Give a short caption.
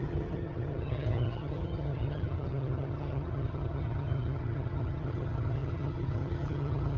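VDL DB250 double-decker bus running, heard inside the saloon.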